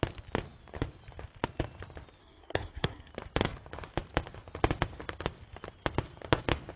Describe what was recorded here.
Yasugawa Fireworks Display (野洲川花火大会), 25 July 2015. Audio-Technica BP2045 microphone aimed north toward fireworks launched over the river. Echo on the left is from an embankment and a Panasonic factory nearby.